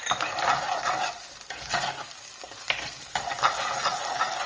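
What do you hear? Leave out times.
Metal ladle stirring and scraping through vegetables frying in oil in a clay pot, in repeated strokes with short pauses. Sharp clicks of the ladle against the pot sit over a steady sizzle of hot oil.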